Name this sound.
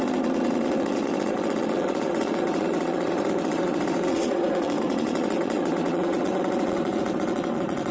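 motorcycle engine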